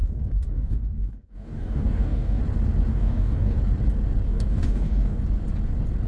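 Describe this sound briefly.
A car driving on a gravel road, heard from inside the cabin: a steady low rumble of tyres on gravel and engine, with faint scattered clicks.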